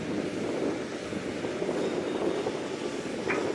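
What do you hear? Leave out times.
Tracked hydraulic excavator's diesel engine running under load while digging and loading soil into a dump truck, with several sharp metallic clanks from the bucket and arm.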